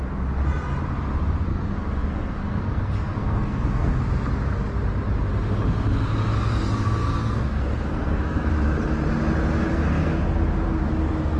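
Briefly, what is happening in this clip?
Urban road traffic: car and motorcycle engines running and passing over a constant low road rumble.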